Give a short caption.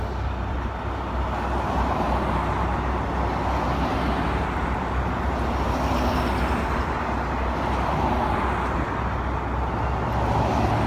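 Diesel engine of a loaded Kenworth K100 cabover semi-truck pulling away and accelerating.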